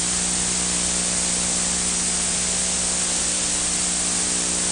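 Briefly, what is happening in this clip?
Steady faint hiss with a low electrical hum, the background noise of an old 1990 recording; nothing else is heard.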